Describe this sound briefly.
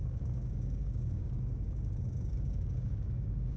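Boat engine running steadily as the boat cruises, a constant low rumble.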